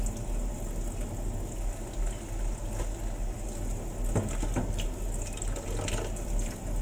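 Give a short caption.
Kitchen tap running steadily into a stainless-steel sink and a pot of water, as gloved hands rinse pieces of boiled shark fin under the stream.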